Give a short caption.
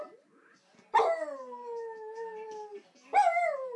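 American Staffordshire terrier howling.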